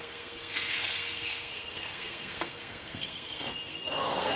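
Cordless drill driving a stainless steel flathead screw into the mitred corner of aluminum brick mold cladding to draw the miter tight. A short burst comes about half a second in, and near the end the motor whirs up in pitch.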